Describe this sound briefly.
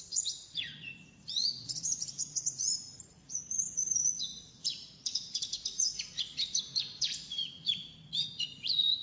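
White-eye (pleci) singing a long, fast twittering warble of high chirps and trills, with only brief pauses.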